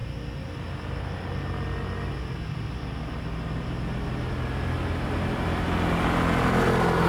In the street, Traffic Sound, Cicadas sound
Zoom H2n MS+XY